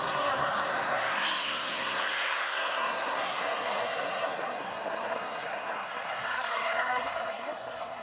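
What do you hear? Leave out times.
Turbine jet engines of a large RC scale Concorde model running at high power as it climbs away.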